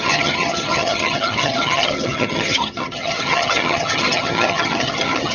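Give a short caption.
Metal ladle stirring and scraping against the inside of a stainless steel saucepan of chili sugar syrup being boiled down toward caramel.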